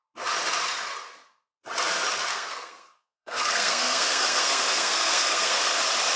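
A GE food processor's motor chopping a wet jerk marinade in short pulses, each winding down: the tail of one pulse, two more pulses of about a second each, then a steady run of about four seconds from roughly three and a half seconds in.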